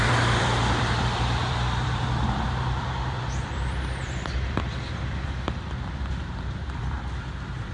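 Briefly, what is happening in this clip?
A motor vehicle passing by.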